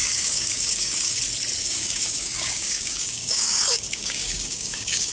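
Water running steadily from an outdoor tap through a garden hose, a continuous hissing flow, with a few faint knocks from the hose being handled about three to four seconds in.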